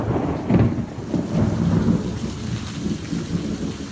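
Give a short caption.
Heavy, steady rain.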